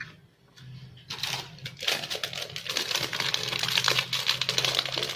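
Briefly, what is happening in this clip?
Clear plastic sheet being crinkled and crumpled by hand.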